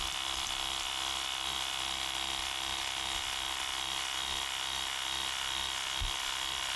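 Ingco 20 V cordless pressure washer running steadily: the pump motor's high whine with the hiss of the water jet spraying onto wooden boards. One brief thump about six seconds in.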